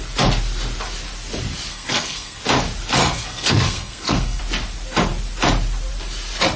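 Irregular dull knocks, about two a second, of a masher pounding boiled potatoes in a pot, over a low steady hum.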